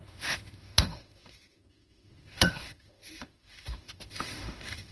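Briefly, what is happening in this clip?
Hammer blows while fixing a steel threaded nipple into a black HDPE pipe: a few single knocks.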